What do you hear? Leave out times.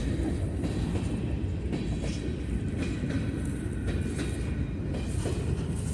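Union Pacific local freight train rolling past.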